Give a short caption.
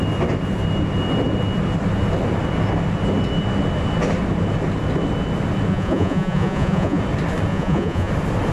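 JR West 521 series electric train running along the track, heard from the driver's cab: a steady rumble of wheels and running gear. Over it a faint high electric whine from the traction motors slowly rises in pitch as the train gathers speed.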